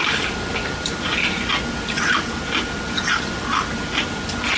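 Chewing ice close to the microphone, a string of sharp crunches about two a second.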